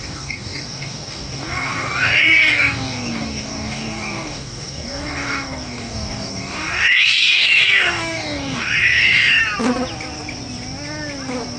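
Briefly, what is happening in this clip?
Two cats yowling at each other in a fight standoff.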